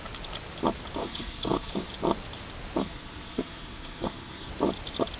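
A European hedgehog chewing dry food close to the microphone: short, irregular chews, about two a second.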